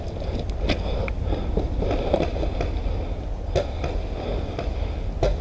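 Steady low wind rumble on a rain-wet action-camera microphone, with scattered irregular knocks and clicks from a paintball player's footsteps and gear as he moves along a muddy trench.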